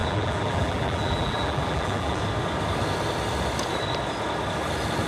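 Steady running noise of radio-controlled model trucks and construction machines, with no distinct event standing out.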